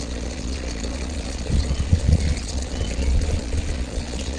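Steady low mechanical hum with water trickling, the sound of a running hydroponic system's pump and circulating water. Irregular low rumbling thumps come in from about two seconds in and are the loudest part.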